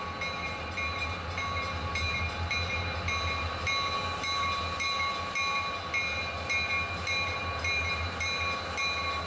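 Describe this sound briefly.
Conrail diesel freight locomotives running past with a steady low engine and wheel rumble that grows louder as the train approaches, under a steady, rapidly pulsing ringing from a grade-crossing bell.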